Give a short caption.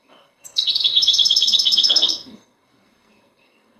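European goldfinch singing: a short note.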